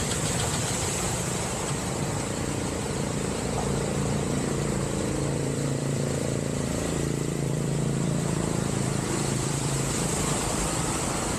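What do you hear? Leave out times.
Motorbike and car engines running as vehicles drive through a flooded street, with water swishing under their wheels.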